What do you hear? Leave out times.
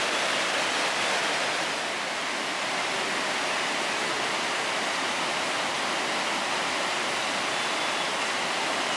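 Steady rush of flowing water, even and unbroken.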